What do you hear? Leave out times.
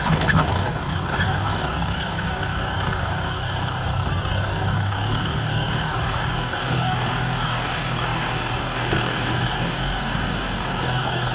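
Kubota M6040SU tractor's diesel engine running steadily as the tractor works a ploughed field.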